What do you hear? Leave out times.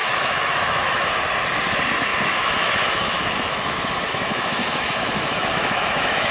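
Boeing 737-800's twin CFM56-7B turbofan engines running at taxi power as the airliner rolls past.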